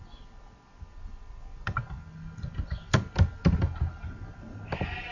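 Computer mouse and keyboard clicks, a cluster of sharp clicks in the middle and one more at the end. A brief voice-like tone lasting under a second sounds shortly before the end.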